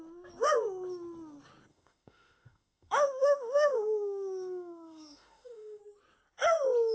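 Cocker spaniel howling: three long howls, each starting high and sliding down in pitch, the second with a wavering start and the third running on past the end.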